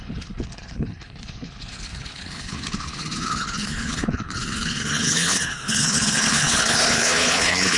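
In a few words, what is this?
dirt bike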